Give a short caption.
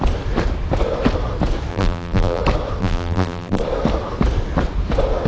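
A runner's footsteps on a packed dirt forest path, quick and regular.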